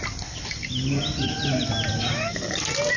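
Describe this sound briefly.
Wood fire crackling with scattered sharp pops under a clay cooking pot, over a steady insect drone.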